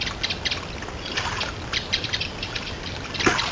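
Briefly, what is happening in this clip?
Woodland songbirds chirping and singing continuously, with occasional water splashing and trickling as a bird of prey bathes in a shallow stream pool.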